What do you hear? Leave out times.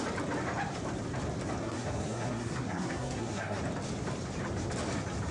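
Small wood-fired steam locomotive running along the track, heard from aboard its log-loaded tender: a steady rumble with scattered rattling of the moving train.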